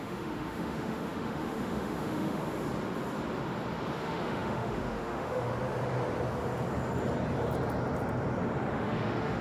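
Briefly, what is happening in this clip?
MTR Island Line M-train pulling into an underground station: a steady rumble of wheels and motors that grows louder as the train comes out of the tunnel and runs in alongside the platform.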